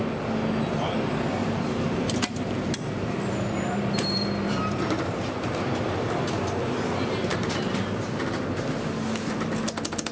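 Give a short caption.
Steady railway-station background noise with a low hum.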